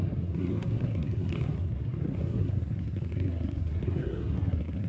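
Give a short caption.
Trail motorcycle engine running and revving up and down as it is ridden over a trail, with short rattles and knocks throughout.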